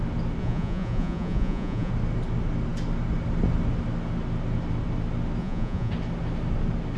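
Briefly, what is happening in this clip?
A steady low machine hum with a few light metallic clicks of small tools and a brake-line flaring bar being handled.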